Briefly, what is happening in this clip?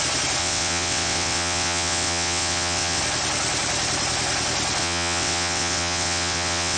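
Band sawmill sawing a teak log lengthways over the mill's steady engine drone.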